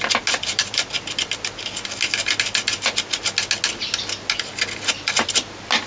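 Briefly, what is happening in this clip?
Small scraping and rubbing on hard plastic and metal contacts.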